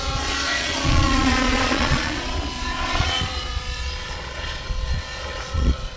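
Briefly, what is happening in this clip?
Align T-Rex 700 nitro RC helicopter flying 3D aerobatics. Its glow-fuel engine and rotor whine continuously, the pitch swooping up and down over and over as the helicopter manoeuvres.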